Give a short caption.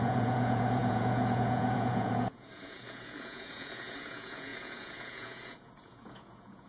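Kenmore Elite microwave oven running while it heats a mug.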